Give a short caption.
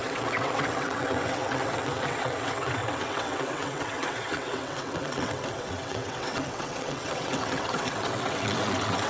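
Märklin H0 E41 model electric locomotive pulling two coaches around a loop of Märklin K-Track laid straight on a bare tabletop: a steady motor hum with rolling wheel and track rumble and a fine clicking over the rail joints, the table sounding along with the track.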